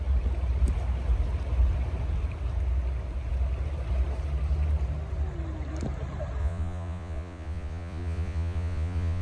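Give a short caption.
Shallow rocky stream running steadily: an even rush of water with a deep rumble under it.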